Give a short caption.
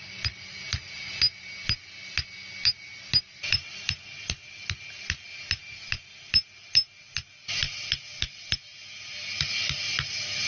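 Hand hammer striking a red-hot iron bar on an anvil.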